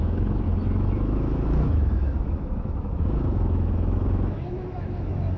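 Motorcycle engine running while being ridden, a steady low drone; it cuts off abruptly about four seconds in, giving way to quieter street sound.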